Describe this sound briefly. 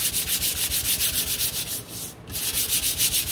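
Sanding sponge rubbed rapidly back and forth over painted wooden cutouts, distressing the paint. It comes in several bouts of quick strokes with short pauses between them while the pieces are moved and turned.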